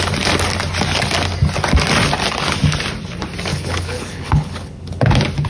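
Packing material crinkling and rustling as books are pulled out of a shipping box and handled, with a few soft thumps as books are set down.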